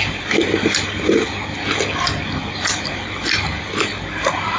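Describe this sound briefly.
Close-up eating sounds: a mouthful of rice paper salad with quail egg being chewed.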